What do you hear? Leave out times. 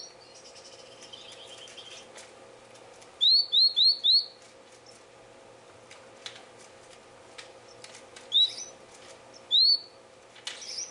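Red-billed (Senegal) firefinch calling: short, high, rising notes, given singly or in quick runs of four to six.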